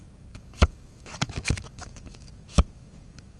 Sound effects > Objects / House appliances
Flicking a playing card, using the Zoom H2 Handy recorder from under a heavy blanket to avoid reverbs. Use it for whatever you want :)